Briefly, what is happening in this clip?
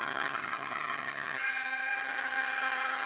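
Loksound 3.5 sound decoder in a model Class 37 diesel, playing its engine running sound through the loco's speaker.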